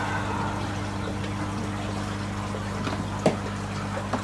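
Pump and water running in a koi fry tank: a low steady hum over a wash of moving water, with one click about three and a half seconds in.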